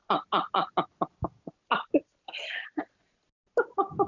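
A woman laughing hard in quick bursts, about five a second. There is a breathy gasp midway and another run of laughs near the end.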